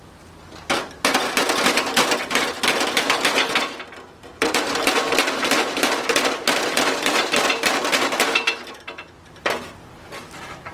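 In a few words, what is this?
metal cutting tool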